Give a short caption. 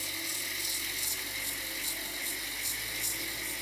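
Sandpaper held against a wooden wine-stopper blank spinning on a wood lathe: a steady sanding hiss over the lathe's running hum.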